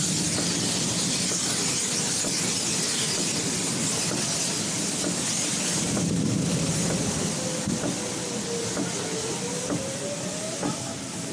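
Steady hiss of road and wind noise inside a moving car, with scattered light ticks and a faint tone that wavers upward in the second half.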